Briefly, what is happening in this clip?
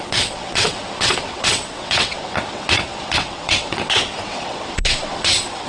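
Hand hammer beating a red-hot iron shovel blade on a stone anvil.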